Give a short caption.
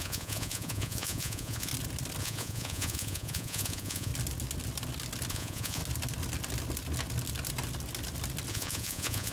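Burning lump charcoal crackling: many small, sharp, irregular pops and ticks, over a faint steady low hum.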